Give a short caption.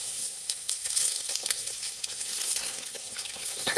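Flour-and-spice-coated whole pomfret shallow-frying on a hot oiled iron tawa: a steady high sizzle with scattered crackles. It starts abruptly as the fish is laid on the pan.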